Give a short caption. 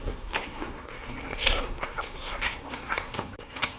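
Close-miked chewing and biting, with irregular crunches and wet mouth clicks, as a person eats crunchy spicy cabbage kimchi with rice and Spam.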